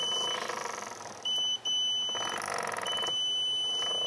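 The project's buzzer sounds a steady high-pitched beep in several stretches of half a second to over a second, as an ultrasonic distance sensor detects an object close to it. A brief rattling noise comes near the middle.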